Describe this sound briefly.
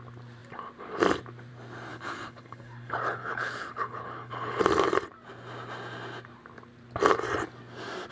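A man panting, wheezing and grunting with effort in irregular bursts, with rough scraping at dusty rubble.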